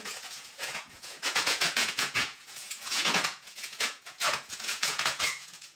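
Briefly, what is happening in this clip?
Protective plastic film being peeled off a refrigerator door and crumpled in the hands: loud crinkling and crackling of plastic, with tearing as it comes away.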